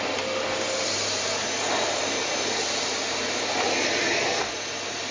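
Vax C89MAB Mach Air multicyclonic cylinder vacuum cleaner running steadily as its floor head is pushed over carpet, sucking up scattered debris. About four and a half seconds in it is switched off and the motor winds down, its whine falling in pitch.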